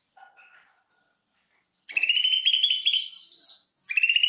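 Caged male green leafbird (cucak ijo) singing: two bursts of rapid, chattering trilled phrases, the first starting about two seconds in after a short slurred note, the second near the end.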